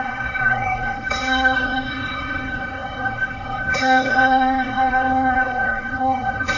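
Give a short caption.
A single handbell rung slowly to chime the hour.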